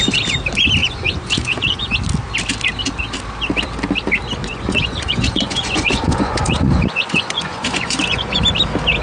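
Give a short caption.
A brood of newborn Pekin ducklings peeping without a break, with many short, high-pitched peeps overlapping. Scattered light taps sound among the peeps.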